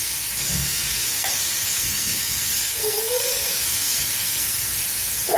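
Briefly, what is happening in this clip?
Chicken pieces and sliced tomato, capsicum and onion sizzling steadily in a hot cast iron grill pan, shifted about with tongs.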